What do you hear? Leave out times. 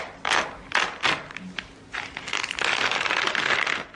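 A few scattered clicks.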